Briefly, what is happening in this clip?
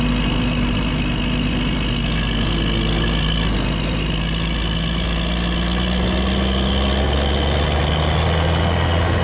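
Fendt 930 Vario TMS tractor's six-cylinder diesel engine running steadily under load, heard close to its exhaust stack.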